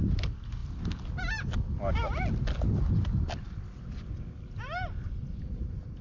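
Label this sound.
bird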